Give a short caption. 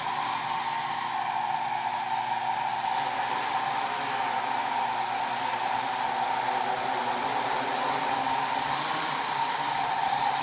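Quadcopter with four 910kv brushless motors spinning 10x3.8 APC propellers, running in flight with a steady whine and buzz of motors and props.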